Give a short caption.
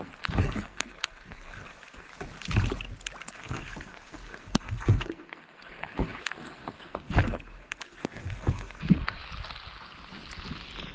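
Oars of an inflatable pontoon boat being rowed on a lake, with irregular low thumps and knocks over a steady hiss of rain falling on the water.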